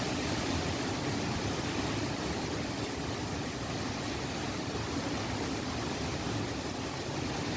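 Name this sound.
wind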